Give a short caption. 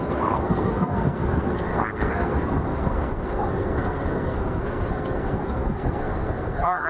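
Steady street noise of a busy city square: traffic and a tram passing, with people's voices in the background.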